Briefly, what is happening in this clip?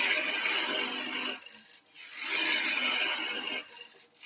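Bowl gouge cutting air-dried sycamore spinning on a wood lathe, a hissing, scraping shear as shavings come off.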